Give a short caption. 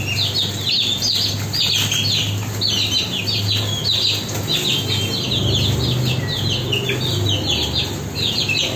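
Many small birds chirping continuously, a dense chatter of quick, high chirps.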